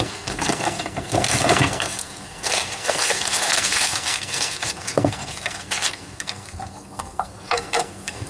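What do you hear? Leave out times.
Irregular clicks, taps and short rubbing sounds of hands handling a plastic squeeze bottle and utensils at an electric takoyaki pan.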